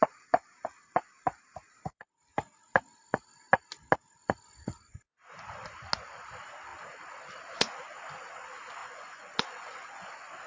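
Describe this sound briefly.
Pestle pounding red chilies in a mortar.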